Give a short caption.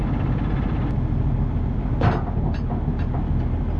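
Old Case Agri King tractor's engine idling steadily, with three sharp metal clanks.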